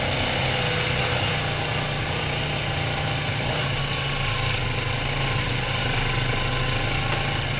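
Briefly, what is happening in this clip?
ATV engine running steadily under way, heard from a camera mounted on the quad itself.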